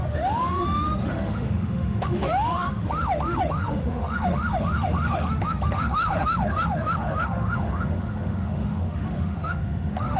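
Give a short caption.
Emergency sirens from a fire engine and a line of police motorcycles passing slowly.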